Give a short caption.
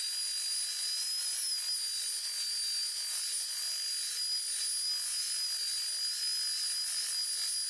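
Power tools working the face of a black locust log slice flat.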